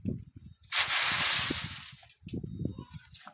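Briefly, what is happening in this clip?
Sand thrown onto an inclined wire-mesh sieve screen, hissing as it pours across and through the mesh.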